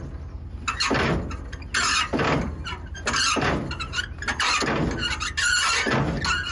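Trailer tongue jack's crank being turned by hand, its metal squealing once on each turn, about once a second.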